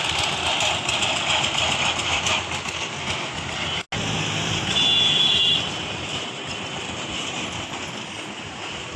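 Street traffic going by: a two-wheel tractor's small engine chugging rapidly as it pulls past, then a truck driving through. About four and a half seconds in there is a short, louder stretch with a steady high tone, like a horn.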